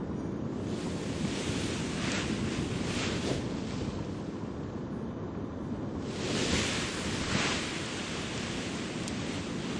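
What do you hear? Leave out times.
Strong wind blowing across the microphone, a continuous rushing noise that swells louder in gusts a couple of times.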